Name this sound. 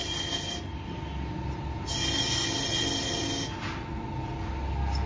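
grinding wheel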